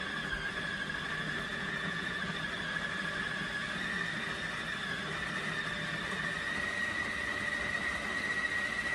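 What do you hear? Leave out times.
Electric food processor motor running with a steady high whine as it grinds chunks of raw beef and pork into mince.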